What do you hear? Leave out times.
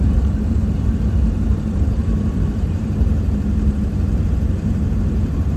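Truck engine and road noise heard from inside the cab while driving.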